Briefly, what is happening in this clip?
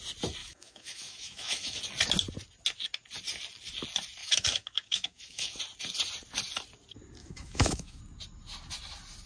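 Flat-blade screwdriver turning the screw of a worm-drive hose clamp on a rubber hose.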